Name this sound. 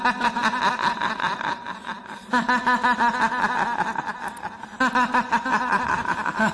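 laughter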